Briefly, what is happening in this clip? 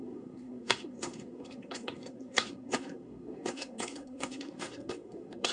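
Kitchen knife chopping red and green chillies on a plastic cutting board.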